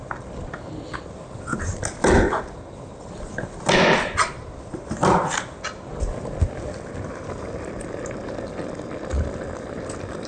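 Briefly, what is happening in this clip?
Kitchen knife chopping weever fish on a plastic cutting board: scattered sharp knocks of the blade on the board.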